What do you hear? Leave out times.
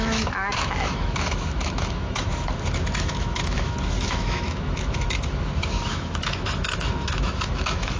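Scissors cutting paper, a long run of short, irregular snips as a circle is cut out.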